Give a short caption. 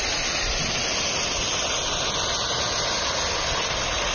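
Steady rushing hiss of falling water from a small waterfall stream.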